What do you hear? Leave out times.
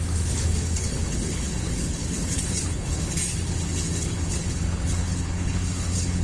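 Freight train of covered hopper cars rolling steadily past on the rails.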